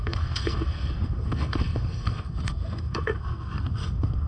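Scattered clicks, taps and scrapes of hand tools and metal parts being handled in an engine bay, with one sharp click about two and a half seconds in, over a steady low rumble.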